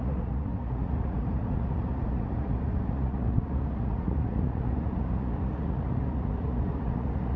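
Low, steady rumble of a passing inland cargo vessel's diesel engine, with a few faint steady tones above it and no sudden events.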